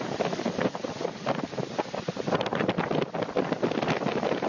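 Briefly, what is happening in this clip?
Hurricane-force storm wind buffeting a phone's microphone in loud, irregular gusts.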